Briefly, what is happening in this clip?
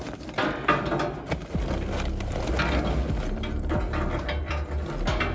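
Lumps of charcoal tipped from a paper bag, clattering onto a metal grill grate in several uneven bursts, with the paper bag rustling.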